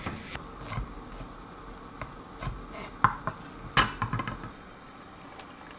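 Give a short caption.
Kitchen prep sounds: a knife tapping on a wooden cutting board over green onion slices.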